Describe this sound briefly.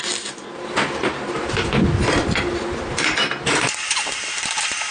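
Steel parts handled and set down on a steel-topped workbench.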